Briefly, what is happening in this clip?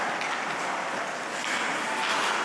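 Ice hockey play: skates scraping across the ice, with sticks and puck clacking and frequent thuds, and occasional shouts from players.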